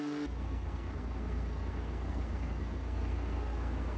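A tractor's diesel engine starting: a steady whine stops about half a second in as the engine catches, and the engine then idles with a steady low rumble.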